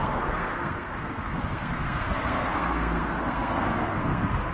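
Steady rush of wind and rolling road noise picked up from a bicycle moving alongside a runner, with low rumble from wind on the microphone.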